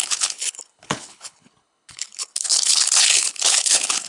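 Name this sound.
card pack wrapper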